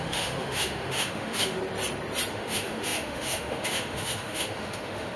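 Knife blade scraping the skin off a pointed gourd (parwal) in short rasping strokes, about three a second, stopping about four and a half seconds in. The skin is being scraped only lightly, not fully peeled.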